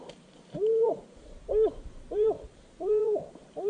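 An animal giving a series of hooting calls, each rising and falling in pitch, about one a second, some short and some held longer.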